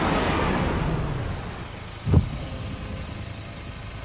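A car pulling up, its engine swelling and then easing off as it slows, with a single sharp low thump near the middle of the stretch.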